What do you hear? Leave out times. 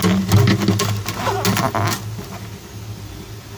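Handling noise of a phone camera inside an acoustic guitar's body.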